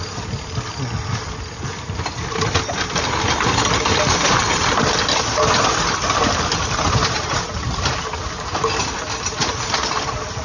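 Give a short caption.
Rail bike rolling along the track: steel wheels rattling and clicking on the rails over a steady small-engine hum.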